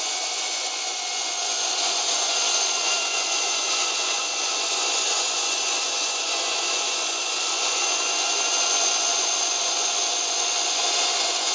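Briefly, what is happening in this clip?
Small homemade jet engine running steadily: a loud high-pitched turbine whine over a rushing hiss.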